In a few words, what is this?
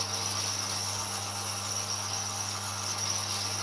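bandsaw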